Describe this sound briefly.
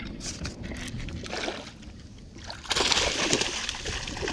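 Water splashing and sloshing at the side of a small jon boat as a hooked bass is fought in.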